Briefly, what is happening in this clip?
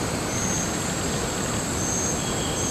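Insect chorus.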